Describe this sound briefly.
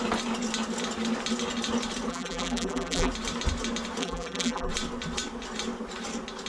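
Electric drain-cleaning machine running, its spinning steel snake cable rattling and clicking as it works through a clogged sewer line.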